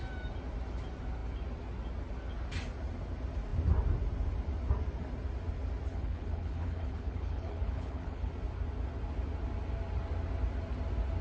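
Electric commuter train running along the track, heard from inside the driver's cab: a steady low rumble, with a sharp click about two and a half seconds in and a heavier thump about a second later.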